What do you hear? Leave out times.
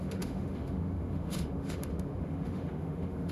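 Scraps of homemade bar soap being rubbed by hand across a flat metal hand grater, giving irregular light scratchy rasps and crumbly crackles over a steady low hum.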